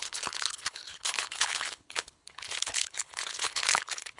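Small plastic blind-bag packet crinkling as it is handled, in irregular crackles with a brief pause about two seconds in.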